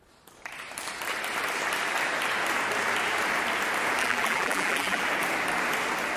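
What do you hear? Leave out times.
Audience applauding.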